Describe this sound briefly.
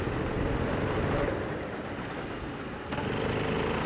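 Go-kart's small petrol engine running hard, heard from on board the kart.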